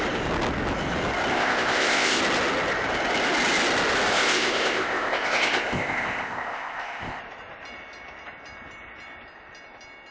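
MBTA commuter rail train passing at speed very close by: a loud, dense rush and rumble of its coaches' wheels and air. About six seconds in the last car goes by and the sound drops away as the train recedes.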